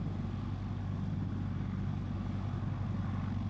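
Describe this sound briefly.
Sikorsky CH-53K King Stallion heavy-lift helicopter running: a steady high whine from its turbine engines over a low rotor rumble.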